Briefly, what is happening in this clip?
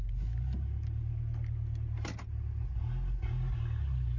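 Ford Ranger pickup engine with its muffler cut off.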